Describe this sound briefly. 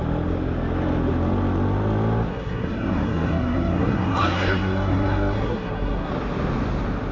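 Two-stroke LML NV scooter engine running under way in traffic, its note rising and falling with the throttle.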